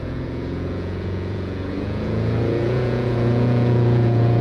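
Chevrolet Captiva Sport's four-cylinder engine being revved up from idle, its note rising in steps about two seconds in and again near the end. The engine is misfiring, cylinder 3 worst, with its misfire count climbing as it is revved.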